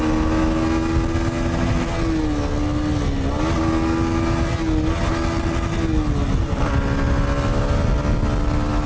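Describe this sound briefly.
Yamaha 125 sport bike's single-cylinder four-stroke engine under way.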